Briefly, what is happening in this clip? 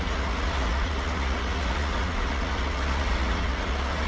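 Heavy truck's diesel engine running steadily to power its truck-mounted knuckle-boom crane, with a deep drone.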